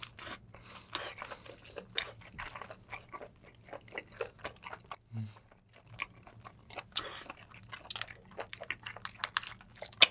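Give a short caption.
Close-miked eating of spicy braised octopus, chicken legs and kimchi: biting and chewing, with many short wet clicks and crunches.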